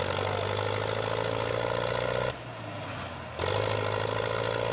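Tractor diesel engine running hard under heavy load while pulling an overloaded trolley. Its steady, loud note drops away for about a second near the middle, then comes back.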